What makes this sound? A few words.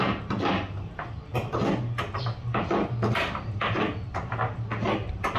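scrubbing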